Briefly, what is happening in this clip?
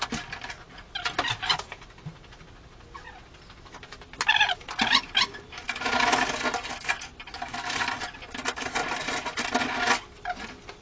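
Locking pliers clamped, released and moved, and a thin steel repair patch shifted against a van door's sheet metal.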